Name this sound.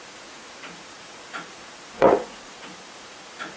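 glassware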